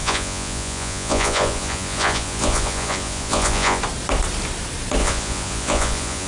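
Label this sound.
clicks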